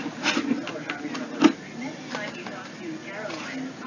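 Light clicks and taps of a wire-bound paper book being handled, its cover and metal rings knocking. The loudest click comes a bit over one and a half seconds in.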